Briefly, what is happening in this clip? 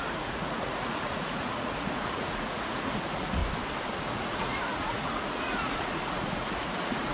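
The Azusa River rushing over its gravel bed and a small rapid: a steady, even rush of running water.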